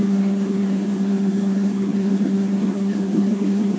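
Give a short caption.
Steady low mechanical hum with a constant pitch, as from a motor or fan running, with a few faint ticks.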